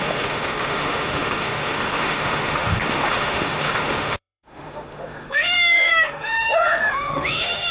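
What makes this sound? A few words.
rain, cat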